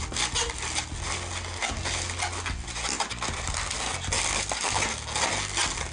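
Long latex twisting balloon being twisted and folded by hand, its inflated loops squeaking and crackling against each other in a dense, continuous run.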